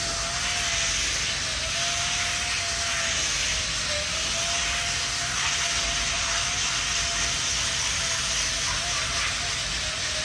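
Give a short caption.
Cordless screwdriver driving a rotary scrub brush against a foam puzzle mat: the motor whines steadily, its pitch dipping and wavering as the brush drags on the mat, over a hiss of bristles scrubbing.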